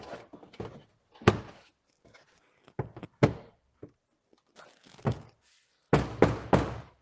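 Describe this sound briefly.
A dozen or so separate thunks and knocks as a car's rear parcel shelf is handled and set down onto its side pins, the board knocking against the plastic trunk trim, some of them in quick clusters.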